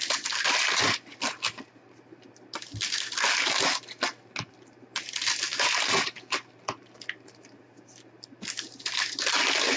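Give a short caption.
Plastic trading-card pack wrappers, Panini Prizm basketball packs, torn open and crumpled by hand.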